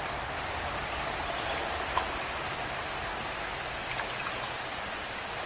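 Steady rush of flowing stream water, with a couple of faint short clicks about halfway through.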